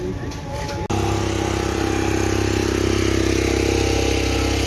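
Vehicle engines idling in a street traffic jam, a steady hum. It starts abruptly about a second in, replacing a quieter stretch where a distant call to prayer wavers over street noise.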